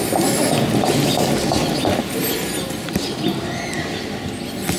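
Footsteps of a walking procession on stone paving: a quick run of steps through the first two seconds, thinning out after. Small birds chirp faintly high above.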